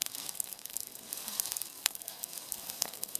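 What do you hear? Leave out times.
Small bonfire of dry leaves and twigs crackling, with many sharp snaps over a steady hiss.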